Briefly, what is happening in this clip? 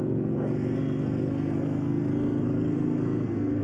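A 1965 Harley-Davidson XLCH Sportster's 900 Ironhead V-twin running on the road.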